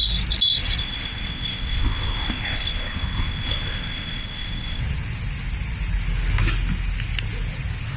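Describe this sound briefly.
Insects chirping in a steady, fast, high-pitched rhythm.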